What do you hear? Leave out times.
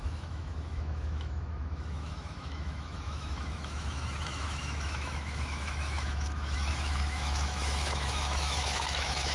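Small RC crawler's 180 motor and gearbox whining as the truck creeps through grass, the pitch rising and falling a few times with the throttle, over steady rustling noise.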